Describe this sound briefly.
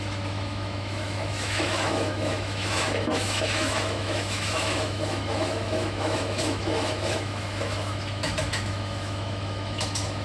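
Scrubbing and rubbing inside a toilet bowl, in irregular scratchy strokes.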